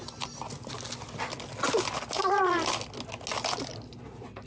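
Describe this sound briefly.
Paper and tissue packaging rustling and crinkling, with a few light clicks, as a handbag is handled and lifted out of its gift box.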